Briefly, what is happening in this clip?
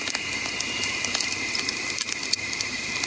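Wood campfire of burning logs, crackling and popping constantly with many small sharp snaps, over a steady high-pitched background tone.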